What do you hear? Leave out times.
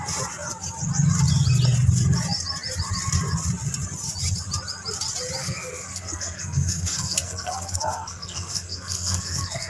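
Hands crushing and crumbling chunks of red dirt in a metal basin, a soft gritty crumbling, while small birds chirp rapidly and continuously in the background.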